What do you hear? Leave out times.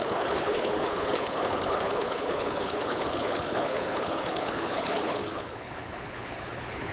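G scale model freight cars rolling past close by on a curve of elevated track, their wheels rumbling and clicking rapidly over the rail joints.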